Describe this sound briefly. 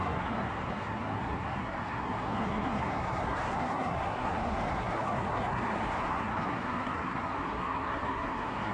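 Road traffic at a multi-lane intersection.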